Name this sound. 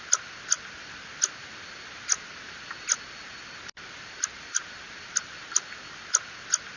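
bat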